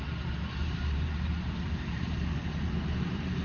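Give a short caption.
Low, steady rumble of a motor vehicle's engine, slowly getting louder.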